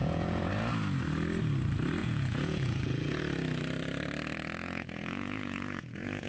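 Dirt bike engine revving up and down again and again as the rider works the throttle over a rough course, then growing fainter as the bike moves away near the end.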